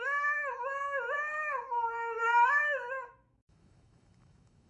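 Siberian husky howling in a long, continuous howl whose pitch wavers up and down; it cuts off abruptly about three and a half seconds in, leaving only faint low background noise.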